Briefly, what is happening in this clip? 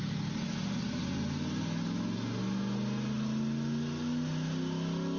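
Twin-turbo, resleeved 427 LS V8 of a C5 Corvette at full throttle on a chassis dyno, run at up to 23 psi of boost.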